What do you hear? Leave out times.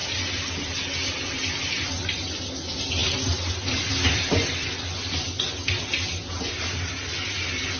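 Handheld shower head spraying water steadily onto a wet cat in a bathtub.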